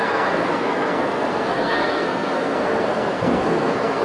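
Steady hall noise with indistinct voices in the background. Near the end come a few dull thumps as the gymnast runs and springs off the sprung floor-exercise mat into a tumble.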